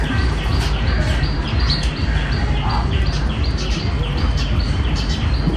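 Small birds chirping, many short repeated chirps several times a second, over a steady low background rumble.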